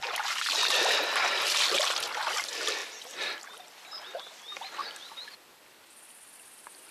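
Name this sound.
water splashing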